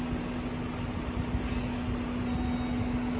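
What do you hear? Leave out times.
Steady mechanical hum on a railway station platform, with one constant low tone over an even rumble.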